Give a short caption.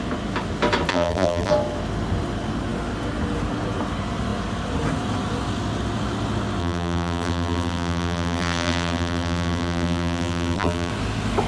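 JCB 85Z-1 midi excavator's diesel engine idling steadily.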